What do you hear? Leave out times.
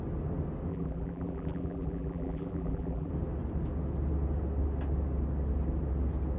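Airliner cabin noise in descent: a steady rush of engines and airflow, heavy in the low end.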